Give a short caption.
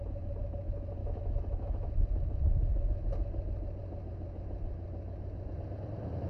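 Ford 4x4 pickup's 351 Windsor V8 running as the truck creeps slowly through soft sand.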